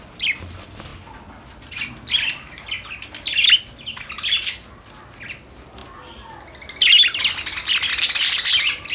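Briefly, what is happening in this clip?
A flock of budgerigars chirping and chattering.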